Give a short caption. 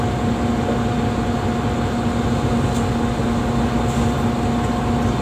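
Mercedes-Benz city bus idling while stationary, heard from inside the cabin: a steady low rumble with a constant droning hum.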